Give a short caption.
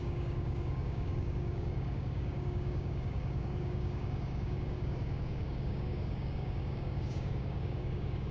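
Inside a moving Solaris Urbino 12 III city bus: its Cummins ISB6.7 six-cylinder diesel and ZF EcoLife six-speed automatic gearbox running with a steady low drone, over road noise.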